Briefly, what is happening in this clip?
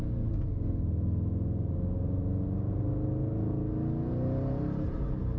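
Subaru STI's turbocharged 2.5-litre flat-four (EJ257) running under light load while driving, heard from inside the cabin over road rumble. The engine note drifts gently up and down.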